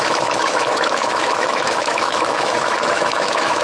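A pot of catfish curry boiling on the stove: a steady bubbling, with many small pops.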